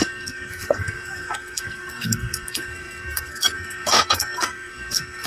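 Scattered crisp snaps and clicks at an irregular pace, the loudest a little past the middle, as kangkong (water spinach) stems are handled and broken by hand. A faint steady hum runs underneath.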